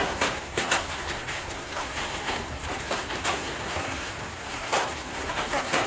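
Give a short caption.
Irregular crinkling and rustling of plastic gloves and cloth as a chicken is held and handled in a lap, with a few short soft calls from the chicken.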